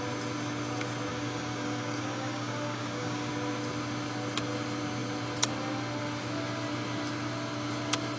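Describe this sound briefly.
Vacuum cleaner running steadily, its motor humming under a rush of air through the nozzle.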